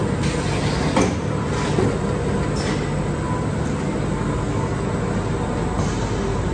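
Confectionery mixing machine for musk-stick paste running with a steady mechanical hum. A few short clicks come about one, two and three seconds in.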